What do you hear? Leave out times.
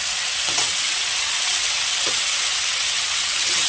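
Ivy gourd (kundru) and masala sizzling in a kadai while a metal spatula stirs them: a steady frying hiss with a few light knocks and scrapes of the spatula against the pan.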